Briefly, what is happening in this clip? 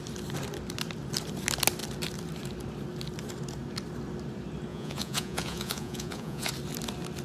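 A shiny plastic snack wrapper crinkling and crackling in the hands in scattered short bursts as it is twisted and picked at to get it open.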